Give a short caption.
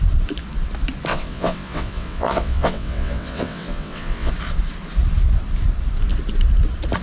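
Gloved hands scrunching a bleach-wet shirt and squirting bleach from a small squeeze bottle.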